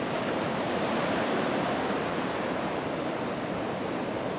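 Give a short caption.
Ocean surf from a head-to-shoulder-high typhoon swell breaking steadily, a continuous wash of whitewater that swells louder a few times.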